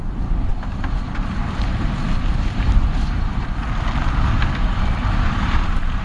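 John Deere tractor running steadily under load as it pulls a Hawe manure spreader whose rear beaters are throwing out manure, with wind buffeting the microphone.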